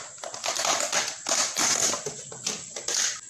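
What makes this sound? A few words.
shredded paper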